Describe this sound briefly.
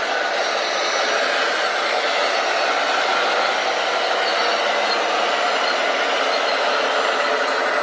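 Radio-controlled scale construction machines working.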